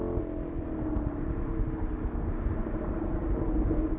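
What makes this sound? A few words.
car exhaust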